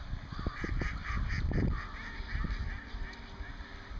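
A flock of waterfowl calling, a quick run of short repeated calls in the first half that thins out later. Under them, low rumbling buffets of wind on the microphone, loudest just before two seconds in.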